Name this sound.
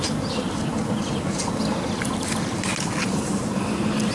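birds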